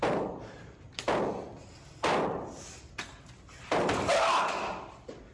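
Cricket balls striking bats, nets and boards in an indoor net hall: a series of sharp knocks about a second apart, each ringing on in the echo of the hall, the last and longest about three and a half seconds in.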